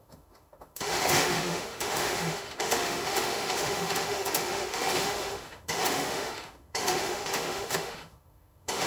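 The starter motor of a 1968 Datsun 1000 whirring in a string of bursts, each one to three seconds long with short breaks between, without engaging the engine. The owner suspects worn teeth on the flywheel ring gear.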